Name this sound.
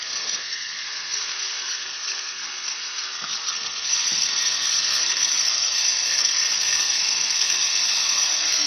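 power tool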